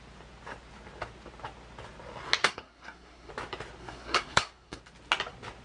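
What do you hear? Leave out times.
Hands handling hard plastic toys and packaging: irregular clicks, clatters and scrapes, with a few sharper knocks.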